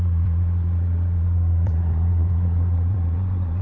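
Yamaha FJR1300's inline-four engine running steadily at low speed on a dirt track, a constant low hum, with a single sharp click about two seconds in.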